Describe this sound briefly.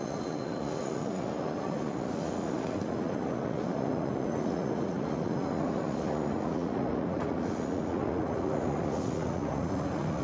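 A loud, steady rumble with thin high squealing tones over it.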